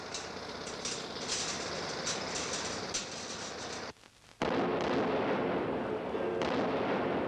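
Rock blast set off by explosive charges: a sudden loud explosion about four and a half seconds in, followed by a long rumbling roar that surges again about two seconds later. Before it there is a steady noisy hiss with scattered clicks.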